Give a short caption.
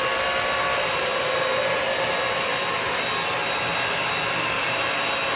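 BISSELL CrossWave wet-dry vacuum running steadily as it vacuums and washes a tile floor: a continuous motor hum with a high, steady whine.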